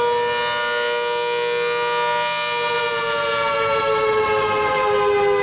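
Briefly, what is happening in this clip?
ACA Hurricane 130 MKII outdoor warning siren sounding a wail during a test, its horn rotating.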